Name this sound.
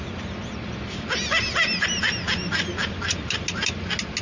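file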